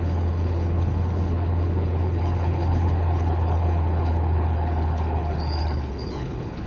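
Low, steady drone of a car's engine and road noise heard inside the cabin while driving. The drone drops away about five and a half seconds in, and a few short high chirps come near the end.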